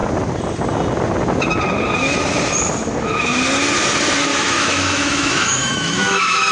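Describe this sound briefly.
Car horns honking in long held blasts over the engine and road noise of cars driving in a convoy.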